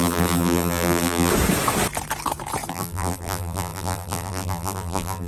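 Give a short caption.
Hoofbeats of a purebred Arabian horse being ridden.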